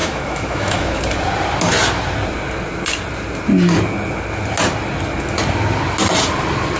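Stainless steel ladle clinking against the rim of a stockpot and a bowl: about six sharp, irregularly spaced taps while foam is skimmed off boiling chicken broth.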